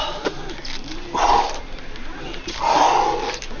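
A man's two strained, breathy grunts of effort as he pulls a rope-and-weight rig, one about a second in and a longer one near three seconds.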